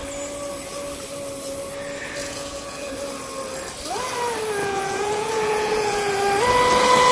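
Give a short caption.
RAGE Black Marlin RC speedboat's electric motor whining as it runs across the water, its pitch following the throttle.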